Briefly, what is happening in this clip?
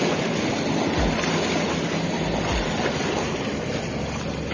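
Wake waves from a passing cargo ship washing onto the riverbank.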